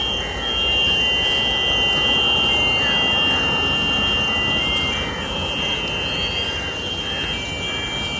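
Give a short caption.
Distant jet airliner engines running.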